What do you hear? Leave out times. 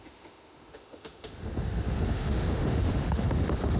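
A distant diesel railcar running, faint, with light scattered clicks of its wheels on the track.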